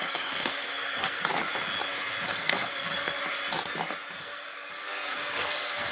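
Electric hand mixer running at speed in a steel pot, its motor whine just settled to a steady high pitch after switching on, with irregular knocks of the beaters against the pot. It is creaming butter with icing sugar into buttercream.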